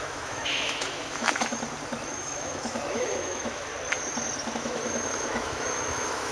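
An insect chirping in short, high-pitched pulses repeated at an even pace over a steady outdoor hiss, with a few brief clicks about one and a half seconds in.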